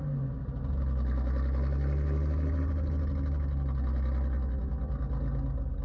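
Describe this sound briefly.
Dutch barge's inboard diesel engine starting on its cold-start lever, which feeds extra fuel from the fuel pump to the cylinders.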